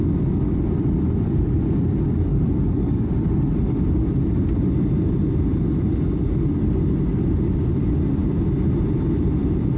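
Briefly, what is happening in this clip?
Cabin noise inside a Boeing 757-300 on approach with flaps extended: a loud, steady low rumble of engines and airflow, with a faint steady whine on top.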